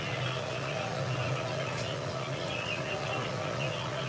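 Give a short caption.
A dog eating rice from a bowl, soft chewing and licking sounds coming and going, over a steady low electrical hum.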